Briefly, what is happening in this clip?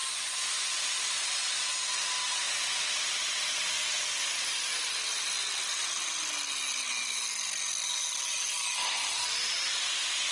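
Hitachi electric angle grinder with a thin cut-off disc spinning up and cutting a small plastic tube: a steady high motor whine over loud hissing grinding noise.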